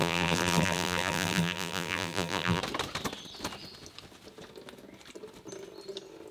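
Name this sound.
water splashing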